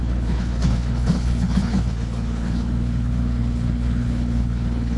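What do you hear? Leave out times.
Bobcat CT2025 compact tractor's diesel engine running steadily under load while it drags a box blade through dirt.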